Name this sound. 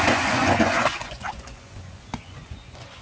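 pouring water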